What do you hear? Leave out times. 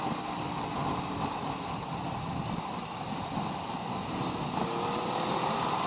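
Motorcycle riding, recorded on a chest-mounted camera: the engine runs under a rush of wind on the microphone.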